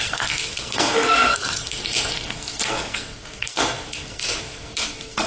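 Whole spices and dried red chillies sizzling in hot mustard oil in a metal kadai, stirred with a flat metal spatula that scrapes and clinks against the pan again and again: the tempering being fried.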